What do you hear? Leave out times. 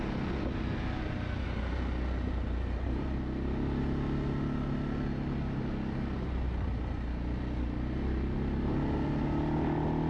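Segway Snarler AT6 L ATV's 570 cc single-cylinder four-stroke engine running under way at a steady cruise. Its pitch sags and climbs again a few times as the throttle is eased off and reopened.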